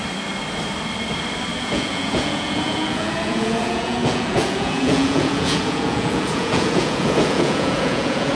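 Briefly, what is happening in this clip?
Kawasaki–CSR Qingdao Sifang C151A electric metro train pulling away and accelerating: its traction motors whine, rising steadily in pitch as it gathers speed, while the wheels click over rail joints.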